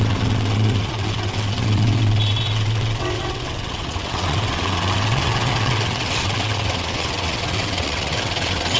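Large diesel coach bus engine idling with a steady low hum, then running rougher and louder as the bus drives off the ferry ramp about halfway through.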